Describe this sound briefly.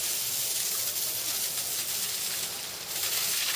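Water spray hissing and spattering onto an Asian elephant's wet back. Steady.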